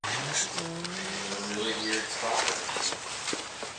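A faint voice for about the first two seconds, then light clicks and rustling from hands working a backpack's straps, buckles and cord.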